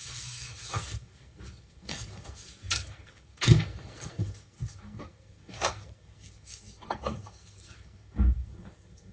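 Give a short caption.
Hands and small tools working on a smartphone during a screen replacement: rubbing and scraping with scattered light taps and clicks.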